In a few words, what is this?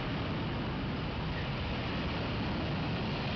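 freight train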